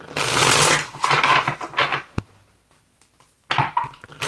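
A tarot deck being shuffled and handled in the hands: papery rustling in bursts for about two seconds, a single sharp click, a short quiet gap, then the rustling starting again near the end.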